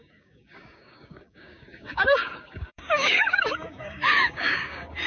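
A high-pitched voice, its pitch sweeping up and down in short phrases, starting about one and a half seconds in after a nearly quiet opening.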